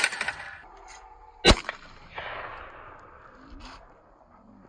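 A manual clay target thrower snapping to launch a clay, then about a second and a half later a single sharp shotgun shot, the loudest sound, followed by a long fading echo. The clay is hit.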